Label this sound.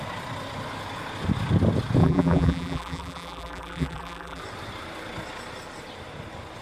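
traffic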